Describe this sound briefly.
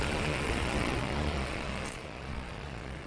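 A gust of wind buffeting the microphone.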